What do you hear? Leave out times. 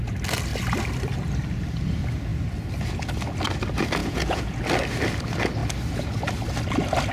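Carp feeding on floating bread at the water's surface: a run of small, irregular splashes, slurps and sloshes as the fish swirl and break the bread up.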